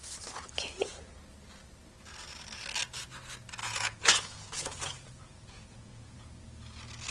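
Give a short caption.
Small scissors snipping through pattern paper in short, irregular cuts, trimming the corner squares off along score lines.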